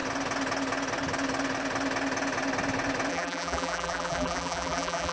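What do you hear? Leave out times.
Deutz-Fahr tractor's diesel engine running steadily under light load. The pitch and tone change abruptly several times.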